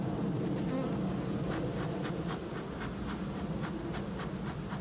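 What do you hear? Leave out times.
A mass of honeybees buzzing in a steady low hum over an opened nucleus hive, swelling slightly part way through, with scattered faint clicks.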